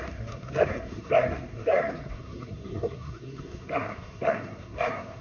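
Doberman panting hard in short, heavy breaths, about two a second: a run of four, a pause, then three more.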